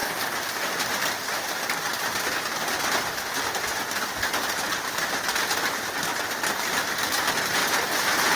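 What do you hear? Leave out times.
Steady rain falling, pattering on a corrugated metal roof overhead.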